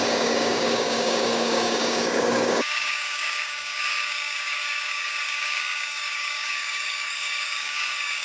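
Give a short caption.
Bench grinder running with a wire wheel while a Zexel diesel injector body is held against it and buffed clean: a steady motor whine under the scratchy hiss of the wire.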